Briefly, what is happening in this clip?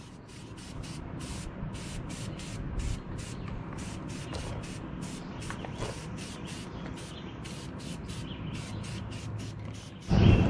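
Aerosol spray-paint can hissing in many short, quick bursts as a tractor top link is painted.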